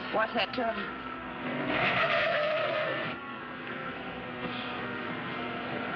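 Car driving at speed, its engine running steadily, with a screech of tyres skidding for over a second about two seconds in.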